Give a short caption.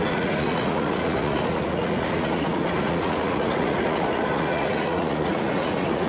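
Multi-chime air horn of a Union Pacific SD70M diesel locomotive sounding at a grade crossing: a short blast.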